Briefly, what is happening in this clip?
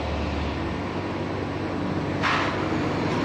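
Steam-heated mawa (khoa) making machine running: a stainless steel pan turning under spring-loaded scrapers that scrape the thickening milk against the metal, with a steady motor hum and a faint steady whine.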